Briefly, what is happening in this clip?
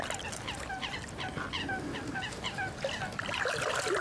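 Geese honking faintly.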